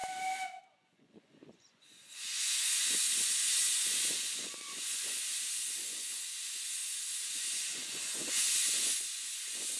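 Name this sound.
steam locomotive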